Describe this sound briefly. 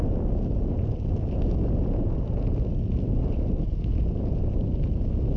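Wind rushing over the microphone of a camera carried on a moving bicycle, a steady low rumble, with the bike tyres rolling over a gravel trail.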